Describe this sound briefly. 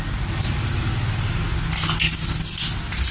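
Wooden spatula scraping and knocking against a steel wok as pasta is stir-fried, in a dozen or so short, irregular strokes.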